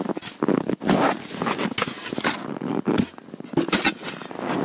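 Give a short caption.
Metal-bladed shovel chopping and scraping into hard-packed snow and ice: a steady run of crunching scrapes broken by many sharp knocks.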